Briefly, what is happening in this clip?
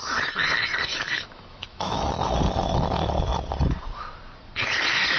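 A person snoring loudly.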